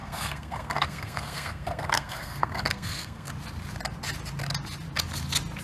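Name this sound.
scissors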